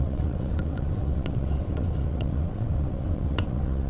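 Steady low room hum with a handful of faint, sharp clicks scattered through it.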